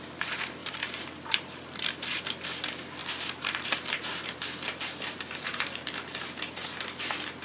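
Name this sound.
scissors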